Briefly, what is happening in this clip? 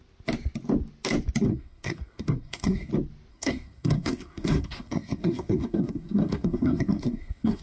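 Red plastic scraper working leftover hot glue off a painted car hood: a run of sharp clicks and scratches.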